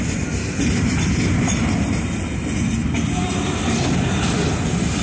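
Freight train of loaded container flat cars rolling slowly past, the wheels rumbling steadily on the rails, with a few knocks from the couplers as slack runs in while the train slows.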